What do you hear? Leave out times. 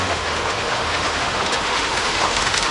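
Steady splashing and churning of water from a dense crowd of carp and tilapia thrashing at the surface for thrown food.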